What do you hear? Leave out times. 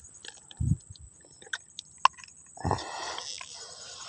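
Handling noise while a freshly caught snakehead is held up close.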